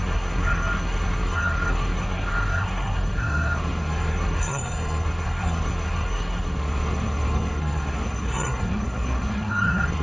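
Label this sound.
backup alarm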